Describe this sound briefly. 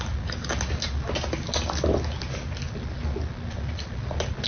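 Close-up chewing and biting of crispy roast chicken: irregular small crunches, crackles and wet mouth sounds over a low, steady hum.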